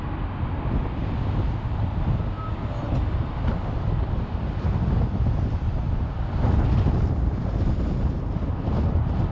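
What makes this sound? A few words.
car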